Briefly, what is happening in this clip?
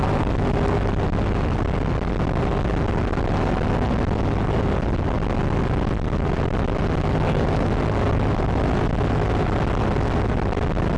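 Ducati Streetfighter motorcycle under way: engine running under heavy wind rush over the microphone.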